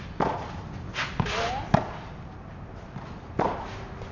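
Tennis rally with a low-compression red ball: a few separate sharp knocks of the ball off the racket strings and the court, spaced about a second or more apart.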